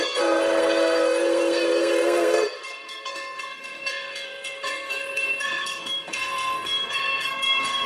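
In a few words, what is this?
steam locomotive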